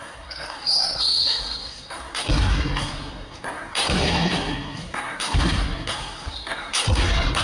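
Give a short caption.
A table tennis rally in a large hall.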